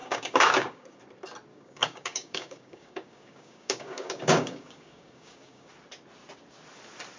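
Hand tools being handled: scattered clicks and knocks of metal and plastic, with a louder clatter about half a second in and again about four and a half seconds in.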